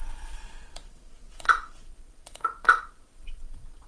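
Short, sharp clicks of pieces being moved on an online chess board in a fast game: one a little under two seconds in, then two in quick succession near three seconds.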